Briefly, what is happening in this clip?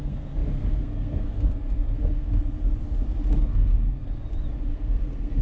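Dodge Charger being driven: a steady low rumble of engine and road noise, with a few faint clicks and knocks.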